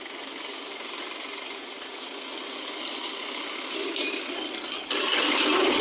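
JCB 3DX backhoe loader's diesel engine running steadily while its backhoe bucket digs into earth, with a few sharp clicks. About five seconds in, a much louder, rougher rush comes as the bucket works through the soil and lifts out full.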